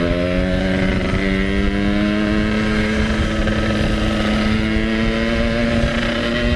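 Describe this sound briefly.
Yamaha RX-King two-stroke single-cylinder motorcycle engine running on the move.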